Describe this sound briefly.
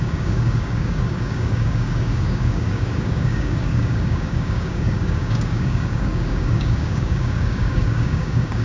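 Freight train horn blowing three blasts, a long one, a short one.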